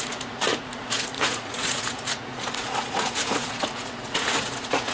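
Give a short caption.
Clear plastic bags holding plastic model-kit sprues crinkling and rustling as they are handled, with irregular light clicks and taps of the plastic parts.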